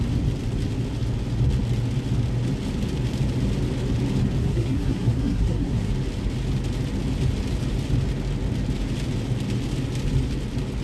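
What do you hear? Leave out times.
Steady low rumble of a car's engine and tyres on wet road, heard from inside the cabin while driving in rain.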